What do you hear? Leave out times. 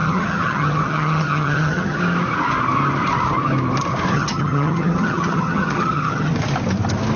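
Mitsubishi Lancer Evolution's turbocharged four-cylinder engine, heard from inside the cabin, revving hard and climbing through the gears again and again, dropping back at each shift. Several long stretches of tyre squeal and scrabbling come as the car slides through corners.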